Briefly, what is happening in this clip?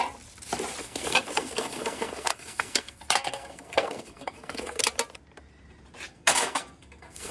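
Thin plastic garbage bags crinkling and rustling in irregular bursts as gloved hands tear open a bag and rummage through the trash inside, with bits of clatter from the items being moved.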